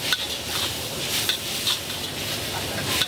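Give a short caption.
Noodles sizzling in a charcoal-fired wok while a spatula is worked against the wok, giving many sharp, irregular clacks and scrapes over a steady hiss.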